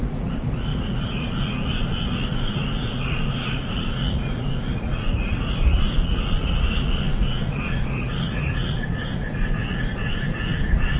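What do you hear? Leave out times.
A dense night chorus of small calling animals: many rapid, pulsed calls overlap without a break.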